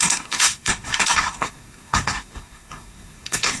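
Handling sounds of a scored sheet of tea-dyed paper and a paper-scoring board being moved about on a tabletop: a run of light clicks and rustles in the first second and a half, and one more about two seconds in.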